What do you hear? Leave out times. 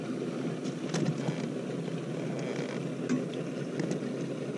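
Steady low wind and water noise around a small fishing boat.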